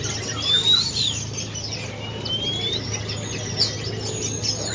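Caged songbirds singing: a few clear whistled notes that rise and then fall, over many short chirps from the other birds around.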